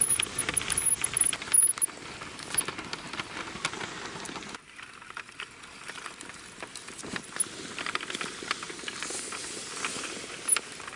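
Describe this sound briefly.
Diecast toy Hummer H2 pushed by hand over sandy dirt: the gritty scraping and crunching of its tyres through the sand.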